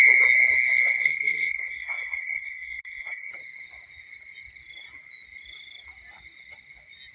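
Night insects trilling in a steady high chorus, one continuous tone with a fine pulsing above it. The chorus fades to very faint over the first four seconds. Faint rustles of steps through grass come in the first couple of seconds.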